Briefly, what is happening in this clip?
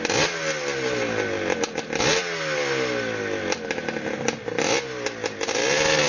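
Motorcycle engine being revved in repeated blips, each time the revs sinking slowly back toward idle.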